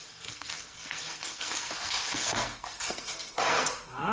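Amazon cardboard book-wrap package being handled and torn open: scattered crinkling and rustling, with a loud sharp tear about three and a half seconds in. Near the end, a short pitched sound that rises and then falls.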